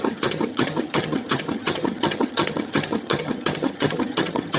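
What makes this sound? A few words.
paper folder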